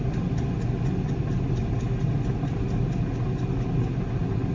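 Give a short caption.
Steady low hum with a soft hiss from lit gas stove burners running under the pots, with faint light ticks.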